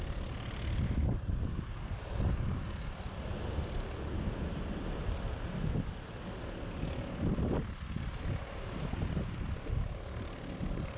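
Boeing 737-800 jet engines running as the airliner slows on the runway just after touchdown: an uneven low rumble with a faint steady whine.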